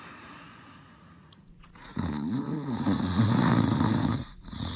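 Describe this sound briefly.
Loud snoring: a few hissy, breathy breaths.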